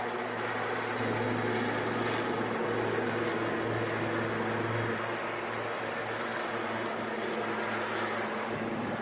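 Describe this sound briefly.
Sikorsky S-76 helicopter taking off and climbing away: loud, steady rotor and turbine noise.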